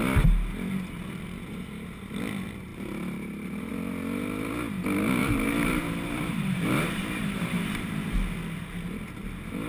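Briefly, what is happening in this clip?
2004 Honda CRF250R's single-cylinder four-stroke engine revving up and down over and over as the dirt bike is ridden hard on a motocross track, its pitch rising and falling with each throttle change and gear shift.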